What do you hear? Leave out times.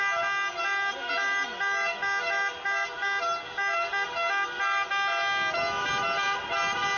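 Several car horns honking at once at different pitches in quick repeated blasts: celebratory honking from a victory car procession.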